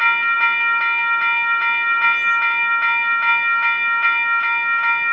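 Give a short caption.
Level crossing warning bell ringing steadily and rapidly.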